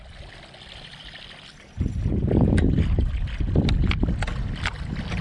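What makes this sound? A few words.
water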